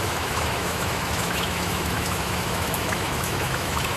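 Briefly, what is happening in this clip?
Rain falling steadily onto flooded ground and standing water, with scattered sharp taps of individual drops.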